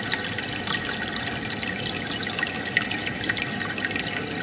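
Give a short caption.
Aquarium water bubbling and trickling steadily, with a fine crackle of rising air bubbles.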